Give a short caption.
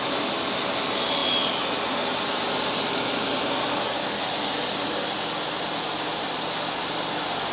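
Jobsite table saw running with a steady motor whine.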